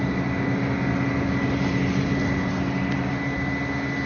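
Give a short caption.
A steady engine drone with a constant high-pitched whine over it, holding one speed throughout.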